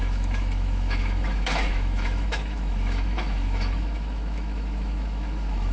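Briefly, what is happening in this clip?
SANY SY65 excavator's diesel engine running steadily while it works a rotary hydraulic grapple, with several sharp clanks.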